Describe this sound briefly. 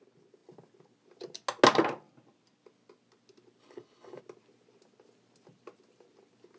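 Screwdriver and hands working the plastic oscillator gearbox onto a table fan's motor housing: scattered small clicks and scrapes of metal and plastic.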